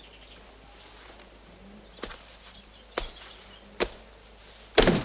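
Three soft footsteps on a floor, about a second apart, then a louder thump near the end.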